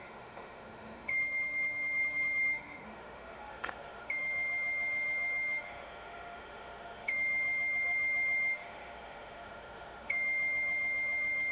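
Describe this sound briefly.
Genie Z-40/23N RJ boom lift's alarm beeping while the boom is lowered.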